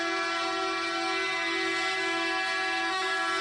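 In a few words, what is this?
bus horn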